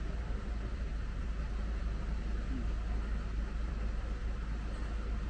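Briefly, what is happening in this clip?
Heavy diesel machinery running steadily while an excavator handles scrap metal in a dump truck bed.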